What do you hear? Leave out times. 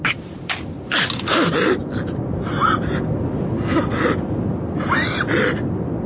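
A man's frightened, ragged gasping.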